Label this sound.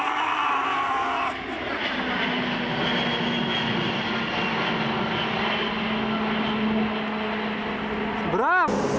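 jet aircraft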